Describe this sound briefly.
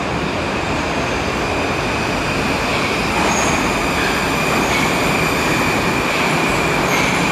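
Moscow metro 81-765/766/767 «Moskva» train running into the station along the platform and slowing, with a steady loud rolling noise.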